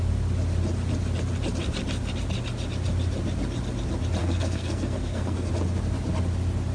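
Coloured pencil scratching back and forth on paper in quick shading strokes, in two spells, over a steady low hum.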